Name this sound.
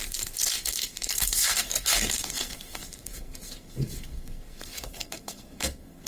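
card pack wrapper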